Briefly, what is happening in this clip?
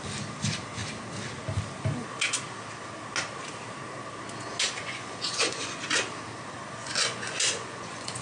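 A spatula scraping and knocking against a glass bowl while seasoned rice is mixed.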